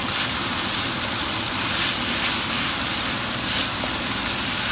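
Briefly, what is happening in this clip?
Chopped garlic, shallot and sliced fish cake sizzling in hot oil in a wok: a steady, even frying hiss.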